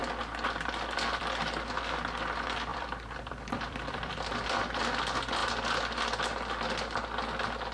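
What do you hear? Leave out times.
A spoon stirring whipped coffee into iced milk in a glass.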